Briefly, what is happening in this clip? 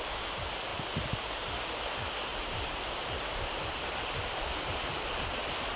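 Waterfall and a mountain stream rushing over rocks, a steady loud hiss of falling water.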